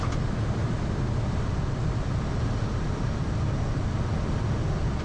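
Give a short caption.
Steady, low in-flight rumble of an Airbus A320 on approach, heard from inside the cockpit.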